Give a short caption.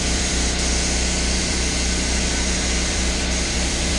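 Paint spray gun hissing as compressed air atomises the paint, over a steady low motor drone.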